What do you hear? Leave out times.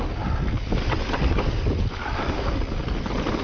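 Mountain bike riding over a rough forest trail: continuous wind buffeting on the microphone, with the rumble of tyres and many small knocks and rattles from the bike.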